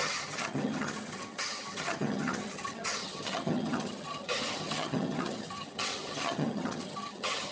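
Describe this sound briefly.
Stamping press punching metal strip through a progressive die to form junction boxes.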